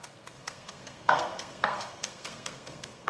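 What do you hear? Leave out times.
Chef's knife chopping parsley on a plastic cutting board.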